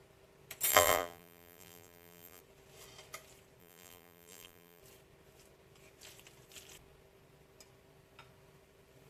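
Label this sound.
spoon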